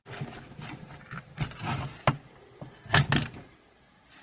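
The plastic clamshell housing of an electric drill being handled and lifted apart, with a few short clicks and knocks over light scraping.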